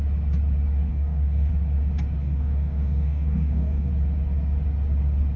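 Steady low rumbling drone of heavy machinery, even throughout, with a few faint ticks over it.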